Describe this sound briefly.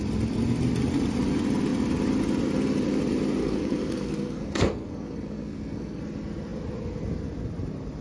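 1970 Plymouth Road Runner V8 on freshly installed Six Barrel triple two-barrel carburetors, idling steadily.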